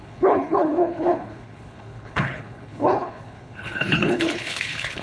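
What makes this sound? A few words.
dog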